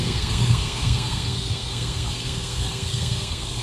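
Steady low hum of room tone, with a faint steady higher tone over it.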